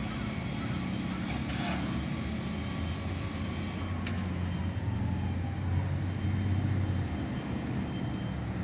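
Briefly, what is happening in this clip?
Road traffic: passing cars running steadily.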